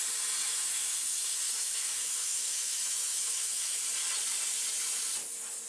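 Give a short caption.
Hand-held plasma cutter cutting 14-gauge sheet steel: a loud, steady hiss of the arc and air jet with a faint steady hum underneath.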